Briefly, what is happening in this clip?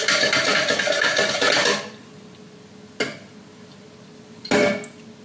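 Flour being sifted through a stainless steel mesh sieve.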